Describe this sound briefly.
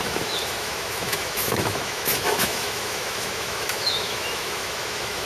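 Produce being handled and packed into a cardboard box.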